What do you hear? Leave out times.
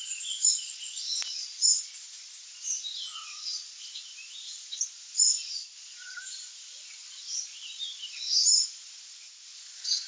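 Small songbirds calling at a feeder: a busy, irregular run of short, high chirps and twitters.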